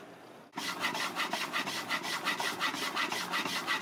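Hand-pumped wooden reciprocating air engine running. Its piston, crank and flywheels make a fast, even rhythm of wooden rubbing strokes, several a second, which starts abruptly about a second in.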